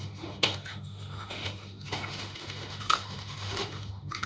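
Crisp kerupuk crackers crunching as they are broken, bitten and chewed, with plastic bag rustling, in irregular sharp crackles over a steady low hum.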